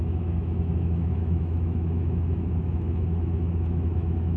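Steady low drone of an airliner heard from inside the passenger cabin on approach to land: engine and airflow noise, with the landing gear lowered.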